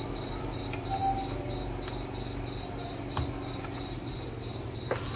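A few faint clicks and taps as a power connector is worked onto a circuit board's socket. Under them run a low steady hum and a steady high chirp repeating about four times a second.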